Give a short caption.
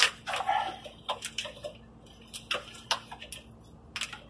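Battery cables and corrugated plastic wiring loom being handled and pulled at the battery terminals.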